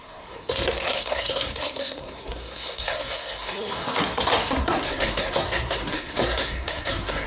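A dog at a stainless steel bowl on a wooden floor, the metal bowl clinking and rattling in many small irregular knocks. A brief loud burst comes at the very start.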